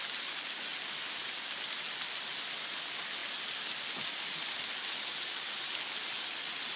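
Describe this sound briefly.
Heavy freezing rain mixed with pea-sized hail falling steadily, a dense even hiss with no breaks.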